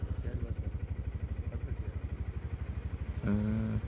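Motorcycle engine idling with an even, rapid putter of about ten beats a second; a short pitched sound comes in about three and a half seconds in.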